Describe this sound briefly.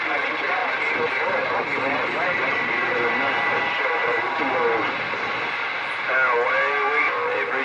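Galaxy CB radio receiving several stations at once through its speaker: garbled voices talking over one another, with steady whistles and wavering tones mixed in, so that no single voice comes through clearly.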